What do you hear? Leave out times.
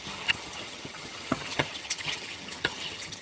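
Crackling and sizzling from a wood cooking fire with a wok of greens over it: sharp irregular pops over a soft steady hiss.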